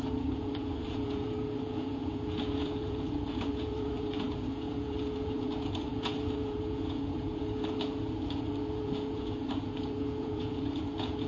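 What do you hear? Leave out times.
Fishing boat's engine running steadily with a constant hum.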